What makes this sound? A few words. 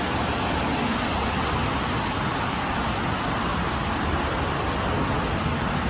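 vehicle noise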